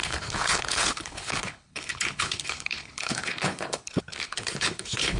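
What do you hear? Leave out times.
Crinkling and rustling of a small cardboard box and its plastic inner packaging being opened by hand: a dense run of irregular crackles.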